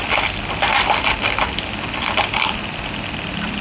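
A metal teaspoon scooping powdered gelatine out of its small packet: a few faint scattered ticks and scrapes.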